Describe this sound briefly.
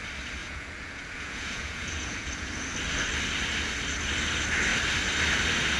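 Wind rushing over a camera on a moving motorcycle, a steady roar with the bike's engine low underneath.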